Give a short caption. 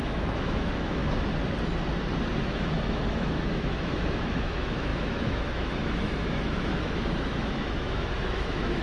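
Aprilia SXR 50 scooter's 50 cc engine running with a steady low rumble, mixed with road and traffic noise.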